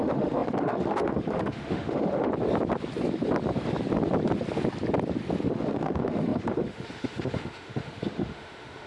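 Heavy wind buffeting on the microphone while an off-road vehicle drives over sand and gravel, with the vehicle's ride noise mixed underneath. The buffeting is loud and rough for about seven seconds, then eases off sharply.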